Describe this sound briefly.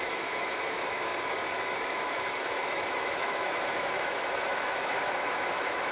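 Steady hum and whine of running workshop machinery.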